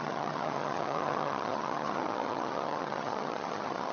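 Steady rushing background noise with no distinct event in it.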